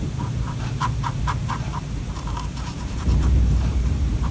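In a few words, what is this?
pen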